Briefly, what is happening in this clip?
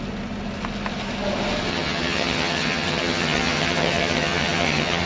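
Water spray from a PDQ ProTouch Tandem automatic car wash drumming on a truck, heard from inside the cab.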